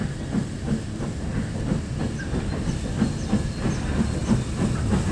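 DR Class 99.23–24 2-10-2T metre-gauge steam tank locomotive working a train, its exhaust beating steadily about three times a second with steam hissing from the cylinders, growing slightly louder as it approaches.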